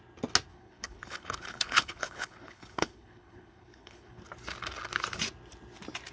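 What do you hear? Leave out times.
Stiff plastic blister packaging and a thin clear plastic bag crackling and crinkling as a diecast toy car is unpacked by hand. Scattered sharp clicks.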